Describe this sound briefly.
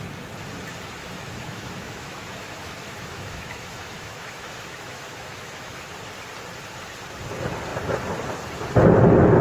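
Thunderstorm.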